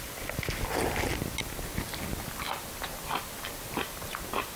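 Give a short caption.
Close-up chewing and crunching of crispy fried trout, fins and skin included, with many small irregular crackles and clicks.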